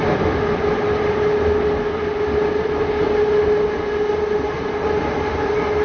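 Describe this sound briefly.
Interior of an 81-717.5A metro car running at speed through a tunnel: steady wheel and running noise.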